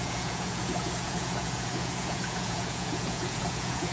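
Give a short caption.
Steady low hum with the continuous fizz and bubbling of air rising through aquarium water, as from air-driven filters or air stones in a rack of fish tanks.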